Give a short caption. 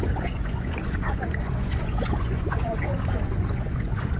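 Outdoor background ambience: a steady low rumble, likely wind on the microphone, with a few faint short ticks and knocks.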